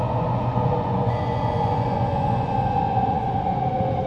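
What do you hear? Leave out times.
Onboard sound of a Kawasaki Nippon Sharyo C751B metro train running in a tunnel: a strong traction-motor whine over a steady wheel-and-tunnel rumble, the whine slowly falling in pitch.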